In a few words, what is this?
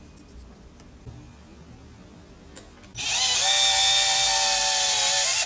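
cordless drill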